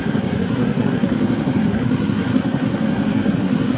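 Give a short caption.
Honda CX650E's liquid-cooled V-twin engine running steadily on its first start after a rebuild, with three brief blips of the throttle.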